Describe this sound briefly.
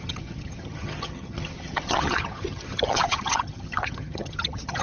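Hand digging into a waterlogged eel burrow in wet mud: irregular squelching and sloshing of mud and muddy water, with a few sharper squelches.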